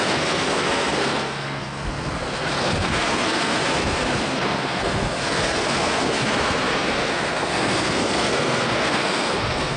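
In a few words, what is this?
lake waves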